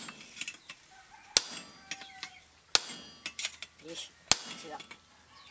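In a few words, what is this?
metal shear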